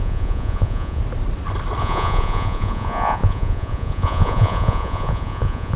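A large hooked fish splashing and thrashing at the pond surface as it is scooped into a landing net, in two spells of splashing, over a steady low rumble.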